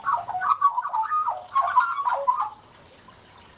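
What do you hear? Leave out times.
Australian magpie warbling.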